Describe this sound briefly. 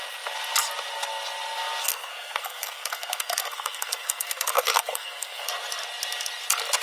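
Sped-up handling noise from a Pfaff Performance Icon sewing machine and tools on a workbench.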